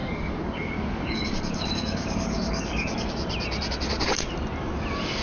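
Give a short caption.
Wooden coloured pencils clicking together as one is picked from a pile.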